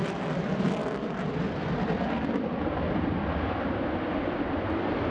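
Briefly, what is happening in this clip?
Jet noise from an F-22 Raptor's two Pratt & Whitney F119 turbofans at high power as the jet manoeuvres overhead.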